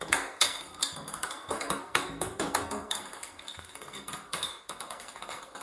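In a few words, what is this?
ping pong ball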